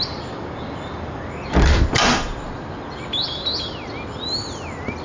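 A wooden interior door's handle and latch clicking twice, about half a second apart, as the door is opened. A few faint bird chirps follow.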